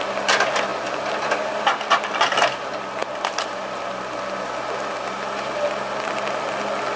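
Valmet 840.3 forwarder's diesel engine running steadily while its crane works. Between about a half and two and a half seconds in there is a cluster of sharp knocks and wooden clatters as the grapple takes hold of logs, with a few lighter knocks later.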